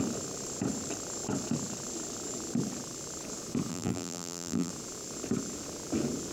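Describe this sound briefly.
Basketball bouncing on an asphalt driveway.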